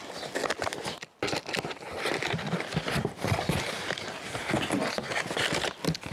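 A cardboard parcel being handled and opened: a dense, irregular run of scrapes, taps and rustles, with a short pause about a second in.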